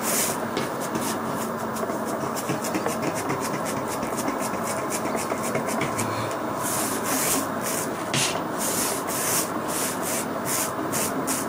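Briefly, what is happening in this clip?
Hands rolling a log of semolina dough back and forth on a worktop: soft, repeated rubbing and brushing strokes, coming in clusters with short pauses between them.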